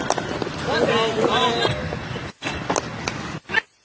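Two sharp cracks of a cricket bat striking the ball, the first just after the start and the loudest, the second about three seconds in, with a man's voice calling out between them.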